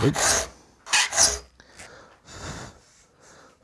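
Hand file rasping across the steel teeth of a 6 TPI crosscut handsaw held in saw chops, as the teeth are sharpened one by one. It comes as several separate strokes of about half a second each, the first two the loudest, with a short one near the end.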